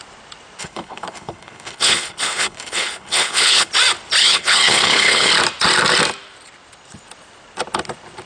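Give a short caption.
Cordless drill driving screws into a plywood panel.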